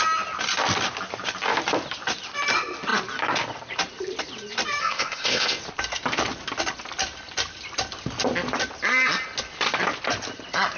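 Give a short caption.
Ducks quacking.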